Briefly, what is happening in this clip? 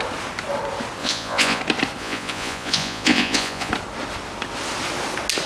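Ratchet wrench clicking in short, quick runs while casing bolts on a manual gearbox housing are tightened down, with sharp metallic clicks all through.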